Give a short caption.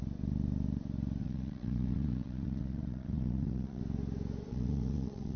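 Kitten purring.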